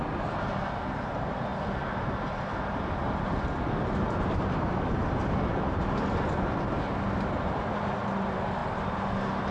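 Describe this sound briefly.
Claas tractor running steadily as it pulls a twin-rotor hay rake through mown grass, with a steady low engine hum.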